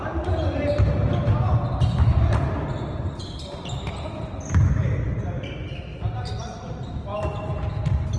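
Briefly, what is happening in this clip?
Basketball game on a hardwood gym floor: the ball bouncing and players' footsteps, with scattered calls and shouts from the players, echoing in the large hall.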